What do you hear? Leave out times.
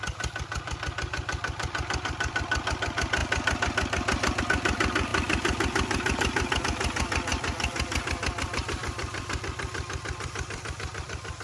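Kubota walking tractor's single-cylinder diesel engine running steadily under load as it pulls a disc plough through the soil, its exhaust beats coming in an even, rapid rhythm.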